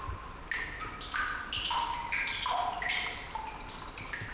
Madeira, Levada do Norte - cave
water dripping in a small mountain cave